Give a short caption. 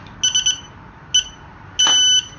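Fingerprint access-control reader beeping as a finger is pressed on its sensor: one short beep.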